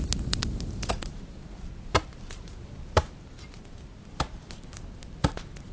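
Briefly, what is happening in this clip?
A hand-held gas torch on a gas canister burns with a steady roar while lighting a pile of dry twigs.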